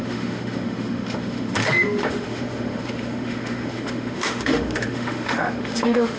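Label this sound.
water tap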